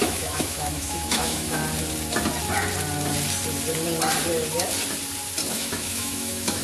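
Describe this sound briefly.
Fried rice sizzling in a wok while a metal spatula stirs and tosses it, with frequent clicks and scrapes of the spatula on the pan.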